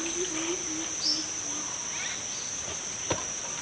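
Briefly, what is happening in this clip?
Hand-eating sounds: chewing and occasional sharp clicks of fingers and food on a metal tray. Under them runs a steady high insect drone, with several runs of quick, low repeated hooting notes from an animal and a few small bird chirps.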